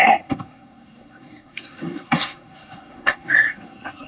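A few faint, scattered clicks of computer keys being pressed, a single sharp click now and then with pauses between.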